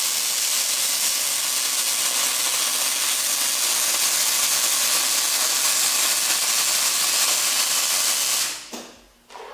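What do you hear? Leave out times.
Millermatic 252 MIG welder running a continuous bead, welding bushings into a steel mower part.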